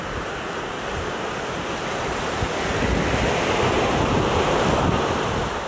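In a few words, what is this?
ocean surf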